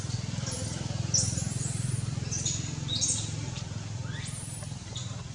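Baby macaque crying in repeated high-pitched squeals, about one a second, one of them longer and sliding down in pitch. A steady low hum runs underneath.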